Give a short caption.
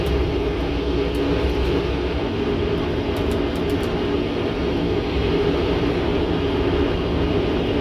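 Scania N230UD OmniCity double-decker bus under way, heard from inside the passenger saloon: the engine and drivetrain drone over road rumble, the engine note rising and falling as the bus pulls and eases off.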